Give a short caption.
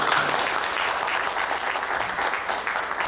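An audience applauding: many hands clapping together, breaking out suddenly and keeping on steadily.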